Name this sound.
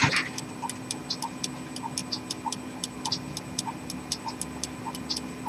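pocket watch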